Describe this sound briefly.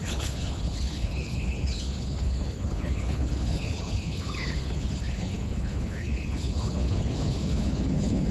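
Bird-park ambience: a steady low background rumble with scattered short bird calls.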